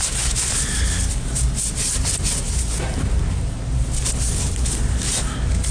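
Cloth shop rag rubbing and wiping a grimy black steel part: an irregular scratchy rustle with many small quick scrapes.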